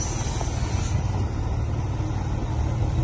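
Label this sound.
truck engine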